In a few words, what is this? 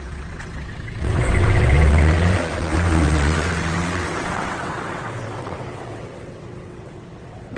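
4x4 engine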